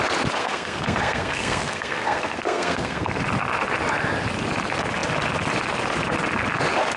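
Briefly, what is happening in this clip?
Mountain bike riding fast down a dirt trail: tyres crackling over dry leaves and loose soil, with frequent sharp knocks and rattles from the bike over bumps.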